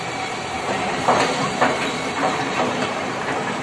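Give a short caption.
Tracked excavator's diesel engine running steadily.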